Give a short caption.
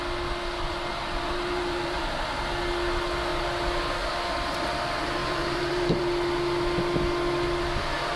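A loud, steady, fan-like rushing noise with a faint wavering hum.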